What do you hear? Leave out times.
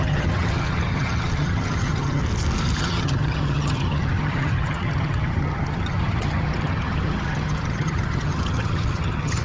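Wind buffeting a body-worn microphone.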